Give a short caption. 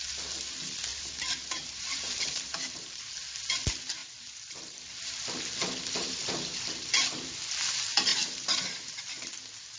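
Sliced shallots sizzling in hot oil in a wok, with a metal spatula scraping and clicking against the pan as they are stirred.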